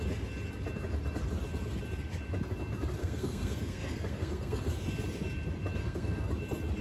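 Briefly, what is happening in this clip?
Freight train tank cars rolling past close by: a steady rumble of steel wheels on rail with clickety-clack from the wheels crossing the rail joints.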